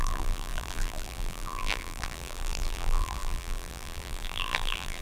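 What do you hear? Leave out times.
Open-air ambience: wind rumbling on the microphone.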